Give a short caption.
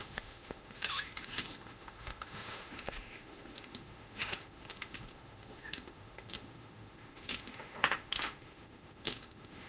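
Hot Wheels blister-card package being opened by hand: irregular crinkling and tearing of plastic and cardboard, with scattered sharp clicks and small clinks of die-cast toy cars.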